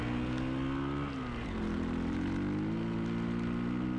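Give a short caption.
Motorcycle engine accelerating, its pitch climbing steadily.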